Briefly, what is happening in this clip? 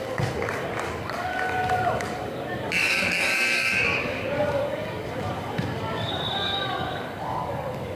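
A basketball being dribbled on a hardwood gym floor, with voices of players and spectators echoing in a large hall.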